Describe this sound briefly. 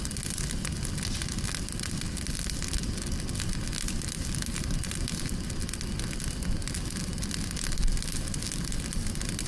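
Bonfire crackling steadily: a dense run of small pops and snaps over a low rush of burning.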